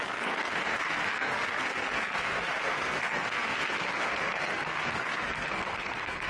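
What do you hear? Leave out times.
Studio audience applauding.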